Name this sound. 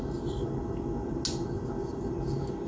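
pocketknife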